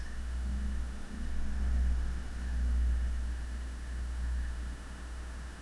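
A deep low rumble that swells about one and a half seconds in and fades away again over the next few seconds, with a faint steady high whine underneath.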